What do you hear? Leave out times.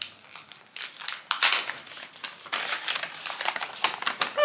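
Packaging crinkling and rustling in irregular bursts as a thoroughly wrapped parcel is unwrapped by hand.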